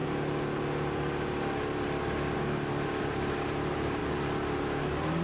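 Boat's outboard motor running steadily at speed over the rush of water from the wake. About five seconds in, its pitch rises as the motor speeds up.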